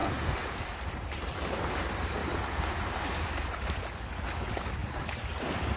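Small sea waves washing over shoreline rocks and splashing against concrete steps, with wind buffeting the microphone as a steady low rumble.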